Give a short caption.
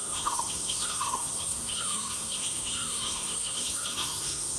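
Tropical forest insects droning steadily at a high pitch.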